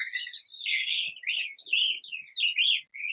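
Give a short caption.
Small birds chirping and trilling, with several rapid twittering calls overlapping almost without a break.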